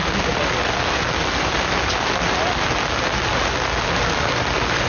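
Steady patter of light rain, a dense hiss of small drop clicks, with faint voices in the background.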